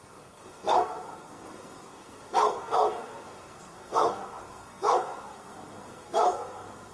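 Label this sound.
dog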